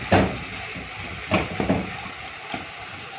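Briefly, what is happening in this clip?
Minced mutton frying in oil in a clay handi, a steady sizzle.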